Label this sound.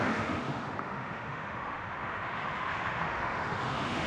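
vehicle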